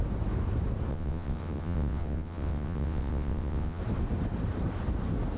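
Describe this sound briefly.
Steady wind rushing over the microphone, mixed with the low road and tyre noise of a car driving at speed.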